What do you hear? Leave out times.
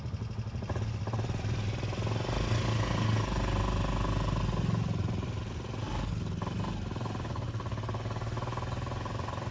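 Motorcycle engine of a Philippine tricycle (motorcycle with sidecar) running steadily under way, with wind and road noise, heard from aboard.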